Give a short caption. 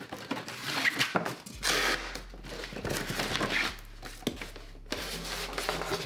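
Velcro straps tearing open on a styrofoam packing box in a few noisy rasps.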